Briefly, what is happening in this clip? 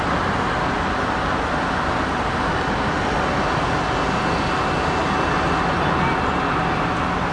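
Steady, distant jet roar from a Boeing 777-200ER's twin turbofan engines passing overhead.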